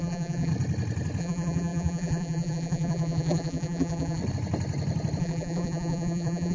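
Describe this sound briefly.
Boat engine idling steadily, a fast even chugging.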